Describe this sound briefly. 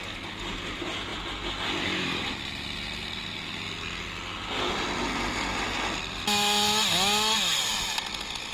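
Top-handle chainsaw running.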